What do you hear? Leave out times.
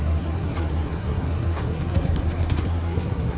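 Computer keyboard keys clicking as a short reply is typed.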